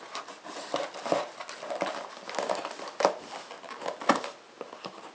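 Scissors cutting through packing tape and the cardboard of a shipping box: an irregular series of short snips, crunches and tape crinkles, with a few sharper cuts along the way.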